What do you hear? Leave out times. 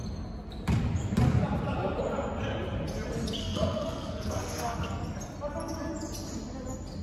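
Basketball game in a large sports hall: the ball bouncing on the hardwood court amid players' shouts, with short high sneaker squeaks.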